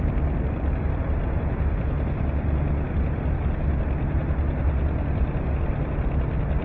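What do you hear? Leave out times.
A steady engine drone with a low hum, unchanging throughout.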